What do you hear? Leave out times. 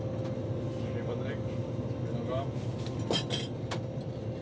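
Claas combine harvester running steadily at work.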